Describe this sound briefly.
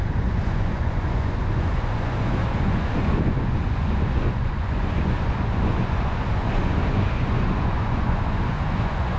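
Car driving at a steady speed: continuous low rumble of tyres on the road mixed with wind noise, even throughout.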